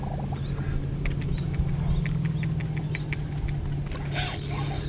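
Steady low hum of a boat's motor, with faint, evenly spaced ticking from a spinning reel as it is wound; a brief rush of noise comes near the end.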